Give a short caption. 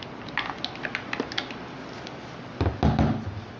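Gloved hands handling small objects on a cutting mat: a quick run of light clicks and rustles.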